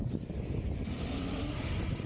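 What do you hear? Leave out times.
Six-wheeled RC truck running over sand, heard through its own mounted camera: a dense low rumble of wind on the microphone with a faint motor hum that shifts in pitch.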